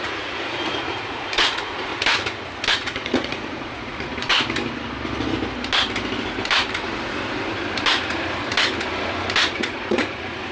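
Hand-held manual staple gun firing staples through a seat cover into a motorcycle seat base: about a dozen sharp snaps, irregularly spaced, starting about a second in.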